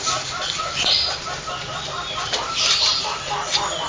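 Chickens clucking faintly in the background, with one sharp click just over half a second in.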